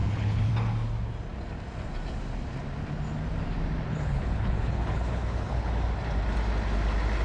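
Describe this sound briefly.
Heavy diesel dump truck engines pulling loaded trailers of crushed rock, running steadily under load with a deep rumble.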